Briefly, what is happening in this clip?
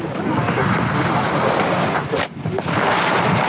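Outdoor ski-race ambience.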